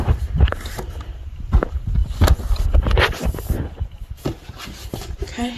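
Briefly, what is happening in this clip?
Cardboard product box being lifted and turned over by hand.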